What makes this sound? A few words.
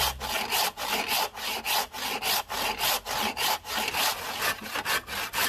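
hand saw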